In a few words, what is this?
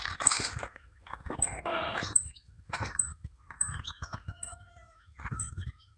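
animal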